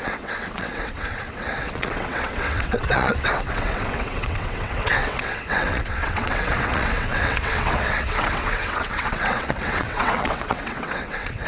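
Enduro mountain bike riding down a rough trail: tyres rolling over dirt and rocks, with a constant clatter of knocks and rattles from the bike, and wind rumbling on the camera's microphone.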